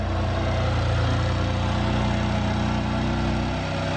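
BMW M4's S55 twin-turbo straight-six idling steadily moments after its first start following an oil change, its note easing slightly near the end.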